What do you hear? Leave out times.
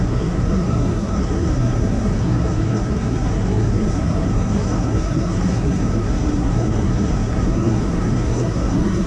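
Helicopter in flight, heard from on board: a steady, loud rumble of rotor and engine with a constant whine running through it.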